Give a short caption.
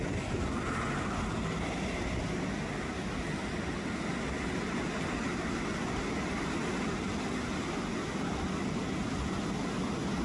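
Steady rushing noise of sea surf breaking on a rocky shore, with an uneven low rumble underneath.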